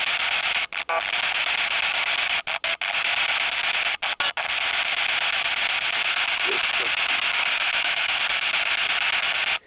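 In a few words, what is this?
radio static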